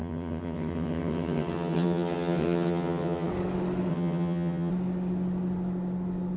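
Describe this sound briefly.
A Mercury 90 outboard on a small skiff at wide-open throttle making a drive-by at about 41 mph.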